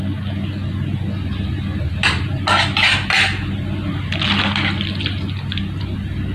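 A metal spatula clanks and scrapes against a wok as fried macaroni is scooped out. Four sharp clanks come a little over two seconds in, followed by about a second and a half of lighter scraping, all over a steady low hum.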